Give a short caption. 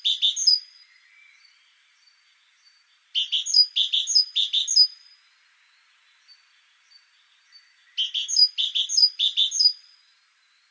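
Great tit singing.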